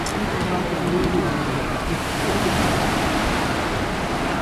Camogli Genua, Italien - Feierabendsiesta
Feierabendstimmung an der Küste von Camogli. Das Glockenspiel der Kirche um 17.30 Uhr läutet den Abend ein. Meeresrauschen lädt zum Träumen ein.